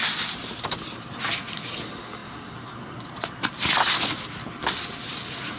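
Sheets of printer paper being handled and turned over: a few light taps and a soft rustle about four seconds in, with a smaller one near the end.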